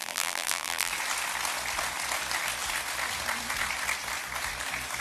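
An audience applauding: dense clapping from many hands that starts suddenly and holds steady, easing a little near the end.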